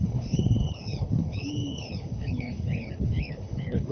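A bird calling: two drawn-out, arched calls, then a quick run of short calls, over a steady low rumble.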